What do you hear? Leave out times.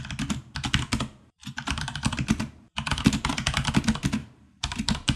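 Computer keyboard typing: quick runs of keystrokes broken by short pauses.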